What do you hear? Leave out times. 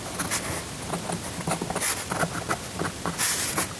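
Soft 7B graphite pencil drawing on sketching paper.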